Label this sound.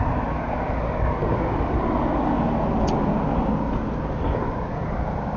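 traffic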